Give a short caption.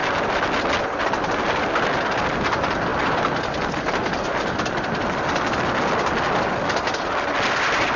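Loud, steady rush of wind over the microphone held out of the window of a moving 15-inch-gauge miniature train, mixed with the train's running noise.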